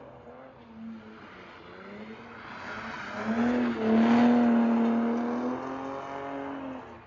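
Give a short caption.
Drift cars sliding: an engine held high in the revs in three long surges, each climbing in pitch as it starts, over the screech of the tyres.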